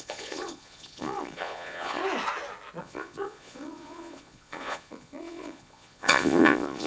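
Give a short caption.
A chimpanzee retching over a toilet bowl: a string of short heaving sounds, each rising and falling in pitch.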